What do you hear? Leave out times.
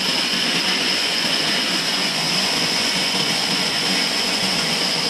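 Large log band sawmill running steadily: a constant mechanical noise with a high, steady whine.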